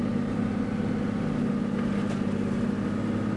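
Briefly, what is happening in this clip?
Toyota Land Cruiser 60 Series engine running steadily under load, heard from inside the cab, as the vehicle is driven through loose sand.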